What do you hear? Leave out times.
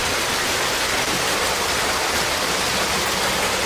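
Hailstorm: a steady hiss of hail and rain falling.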